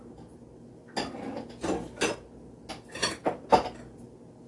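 Kitchen utensils and dishes knocking and clinking as they are handled: a few separate short knocks, then a quick run of clicks and clinks about three seconds in.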